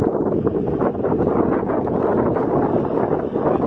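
Wind buffeting the microphone: a loud, steady rumbling noise.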